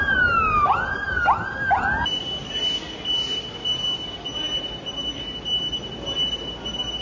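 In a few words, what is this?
siren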